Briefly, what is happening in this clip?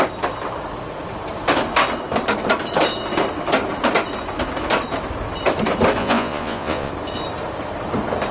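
Rail-mounted track-dismantling work train with conveyors and a loading arm, clanking and clattering with many sharp, irregular metal knocks and squeals.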